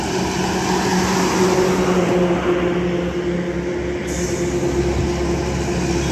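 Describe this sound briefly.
Highway traffic with a diesel goods truck approaching.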